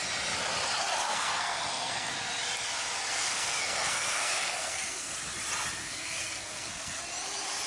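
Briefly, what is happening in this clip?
Several radio-controlled cars driving fast on asphalt, their small motors whining continuously and rising and falling in pitch as they speed up and slow down.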